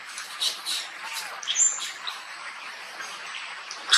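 Scattered short, high-pitched chirps and squeaks of animal calls, a few in the first two seconds and the loudest near the end.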